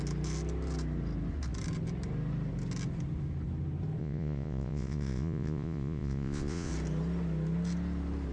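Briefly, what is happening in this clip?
Polaris RZR Turbo S side-by-side's turbocharged twin-cylinder engine running, its pitch rising and falling with the throttle as it crawls through mud and ruts. Short scrapes and rustles come through again and again over it.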